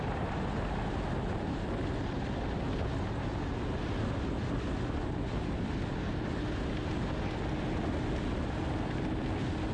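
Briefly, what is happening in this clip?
Snowmobile engine running steadily while riding, with wind rushing over the microphone.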